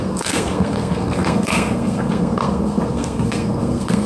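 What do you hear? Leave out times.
Welsh corgi chewing and gnawing a lamb-neck treat.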